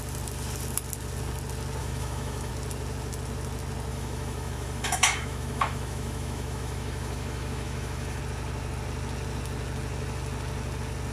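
Steady low hum with a faint sizzle from an omelette frying in a pan, and two short clicks a little over halfway through.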